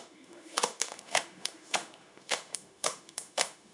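Pink butter slime squished and pressed under the fingertips, giving a string of sharp, irregular clicks and pops, about a dozen over a few seconds.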